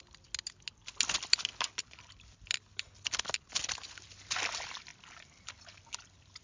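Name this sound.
fish splashing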